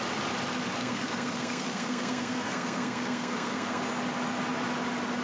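Combine harvester running close by while harvesting corn: a steady mechanical noise with an even low hum underneath.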